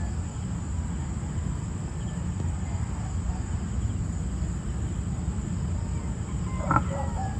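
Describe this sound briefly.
Evening insect chorus: a steady high cricket drone over a low steady rumble.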